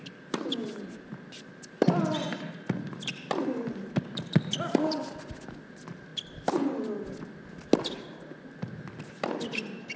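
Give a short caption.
Long tennis rally in an indoor arena.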